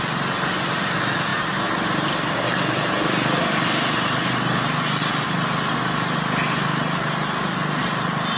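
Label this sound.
ambient noise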